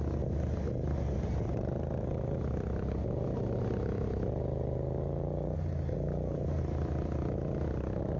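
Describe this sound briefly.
Racing ride-on lawn mower's engine running hard, heard from the driver's seat, its pitch rising and falling repeatedly as the throttle opens and eases.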